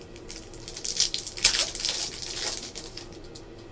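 Foil trading-card pack wrapper crinkling and tearing as it is opened by hand, a crisp rustle lasting about two seconds in the middle, over a faint steady room hum.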